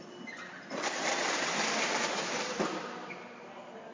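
Case sealer taping a cardboard carton: a loud rasp of packing tape unwinding onto the box for about two seconds, ending in a sharp snap as the blade cuts the tape.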